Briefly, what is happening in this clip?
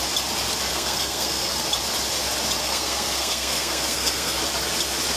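Tractor and dry bean harvester running steadily while harvesting bean plants: engine and the harvester's cutting and gathering mechanism at work.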